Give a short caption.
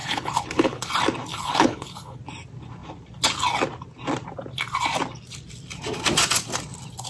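Close-miked chewing and crunching of ice (freezer frost and hollow ring ice): dense, irregular crunches in runs, with a few brief pauses.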